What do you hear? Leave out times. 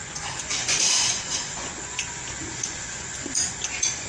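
Metal spoons and chopsticks clinking and scraping against ceramic plates and bowls during a meal: scattered irregular clinks.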